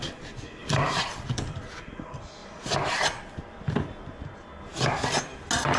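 Knife cutting a lemon on a chopping board: several sharp chops, one to two seconds apart.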